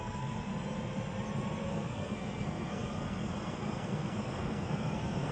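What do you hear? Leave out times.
Turbine helicopter running up on the ground, its engine whine rising steadily in pitch over the rotor noise as it spools up toward takeoff.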